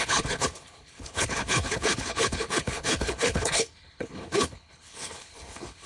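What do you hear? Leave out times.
Wood being sawn by hand in several bouts of quick, even back-and-forth strokes, with short pauses between bouts.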